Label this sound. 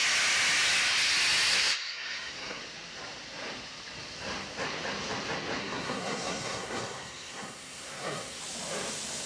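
steam locomotive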